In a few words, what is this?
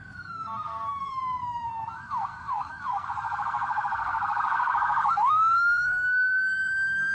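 siren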